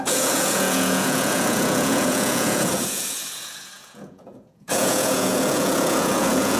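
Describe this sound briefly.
Cordless reciprocating saw cutting through copper supply pipes, in two runs.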